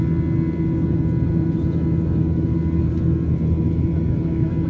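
Cabin noise of a Southwest Airlines Boeing 737-800 climbing out after takeoff: its CFM56-7B turbofan engines running in a steady drone with several steady tones held through it.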